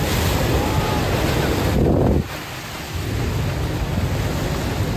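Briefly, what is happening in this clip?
Steady rushing roar of the Rhine Falls' water, with wind buffeting the microphone.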